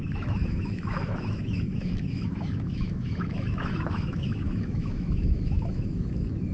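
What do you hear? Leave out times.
Shallow water lapping and sloshing, with the steady faint whir of a Daiwa Sweep Fire spinning reel being cranked to retrieve a small lure.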